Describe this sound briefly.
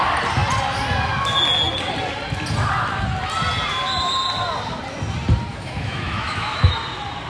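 Volleyball rally in a large gym: players and spectators calling and shouting over each other, with the ball being struck and bouncing on the hardwood court. There are a few short, high squeaks, typical of sneakers on the floor.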